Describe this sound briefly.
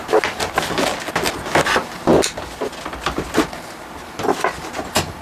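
Spring clamps and a hand clamp clacking and snapping on as steamed wood strips and a thin aluminium strip are bent around a plywood form: irregular sharp clicks and knocks.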